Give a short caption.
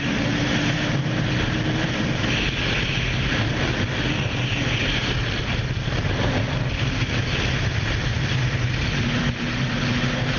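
Suzuki sports bike's engine running hard at high road speed, buried in loud wind rush. The engine note climbs gently and settles back several times over the ride.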